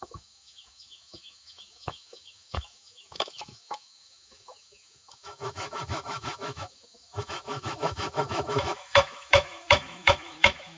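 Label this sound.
chopping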